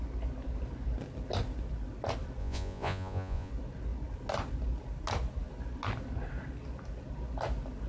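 Glossy white slime being squeezed and folded by hand, giving about eight sharp wet clicks and pops at uneven intervals, with quieter squishing between them.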